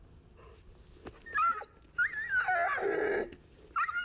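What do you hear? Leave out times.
Puppy whining and yipping in three high-pitched, wavering outbursts.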